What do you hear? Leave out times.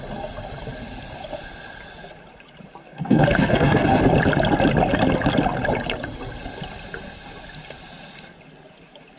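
Scuba diver breathing through a regulator underwater: a short hiss on each inhale.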